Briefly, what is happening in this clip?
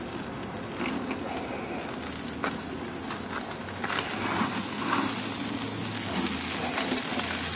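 Brisket sizzling on the hot grate of a charcoal smoker, fat and juices hissing.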